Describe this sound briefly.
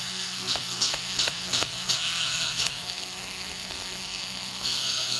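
Emjoi MICRO Nail battery-powered electric nail buffer running, its small motor spinning the micro smooth buffing head with a steady whine.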